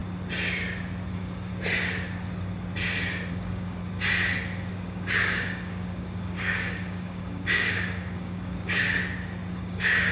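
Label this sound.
breathing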